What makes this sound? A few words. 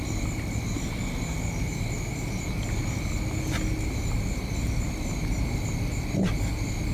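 insects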